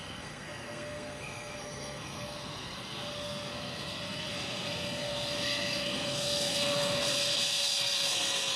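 HondaJet's twin over-the-wing turbofan engines whining as the jet comes in low over the runway with its gear down. The sound grows steadily louder to a peak about seven and a half seconds in as it passes close by, and the steady whine drops slightly in pitch near the end.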